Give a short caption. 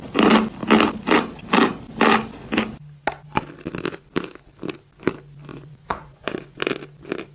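Close-miked chewing of chalk.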